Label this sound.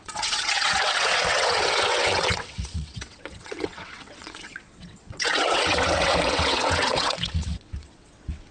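chopping, boiling water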